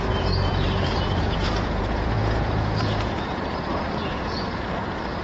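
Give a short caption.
Outdoor background of distant traffic rumble.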